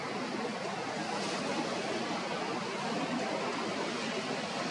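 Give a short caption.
Steady outdoor background noise: an even rushing hiss with no distinct calls or events.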